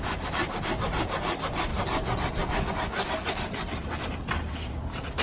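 Rapid, evenly repeated scraping strokes, with a few louder, more separate strokes near the end.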